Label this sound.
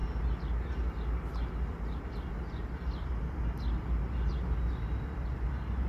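birds and rumble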